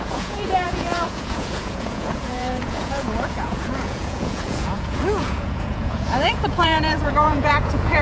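Indistinct voices talking over a steady low rumble of wind on the microphone; the talk gets louder and busier in the last three seconds.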